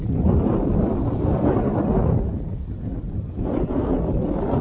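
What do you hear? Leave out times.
Wind buffeting the microphone, swelling and easing in gusts.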